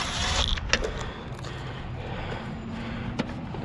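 Metal cable clamp being handled and turned over on the strand: a few light clicks and scrapes of hardware, the sharpest near the start, about a second in and near the end.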